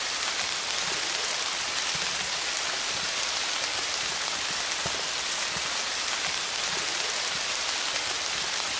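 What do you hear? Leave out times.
Steady rain falling: an even, bright hiss of many drops that does not change.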